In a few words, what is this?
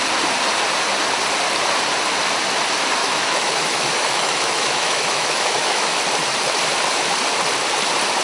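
stream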